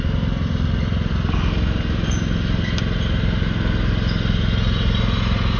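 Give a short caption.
A tubing cutter being turned around a copper pipe, giving a few soft clicks and scrapes as it works. Under it runs a steady low machine hum.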